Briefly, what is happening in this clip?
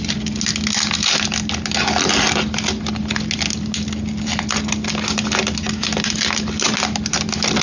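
Foil wrapper of a Magic: The Gathering collector booster pack being handled, crinkled and torn open, with a run of sharp crackles.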